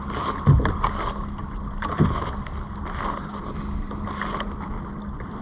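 Wind on the microphone and water lapping against a fishing kayak's hull, over a steady low hum, with two dull knocks about a half and two seconds in.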